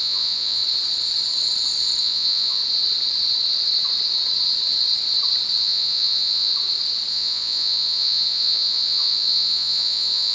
華龍巷, 魚池鄉五城村, Taiwan - Cicada and Bird sounds
Cicada sounds, Bird sounds
Zoom H2n Spatial audio
Nantou County, Yuchi Township, 華龍巷43號, 14 July 2016, ~06:00